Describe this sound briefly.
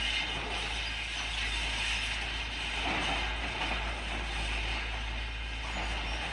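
Hydraulic rock breaker (Epiroc/Atlas Copco) on a Volvo 210 excavator hammering steadily at rock, a rapid clatter over the excavator's running engine.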